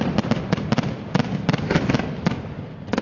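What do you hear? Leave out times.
Aerial fireworks display.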